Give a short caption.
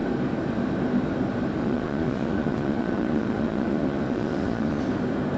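Steady cabin noise of a jet airliner in flight, heard from inside the cabin: a dense, even rumble with a faint steady whine above it.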